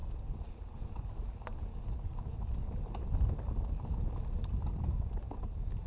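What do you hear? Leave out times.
Canyon Nerve 27.5 trail bike ridden over a rough, rocky trail, picked up by a GoPro: a steady low rumble of wind on the microphone and tyres on the ground, with scattered sharp clicks and knocks from the bike and stones.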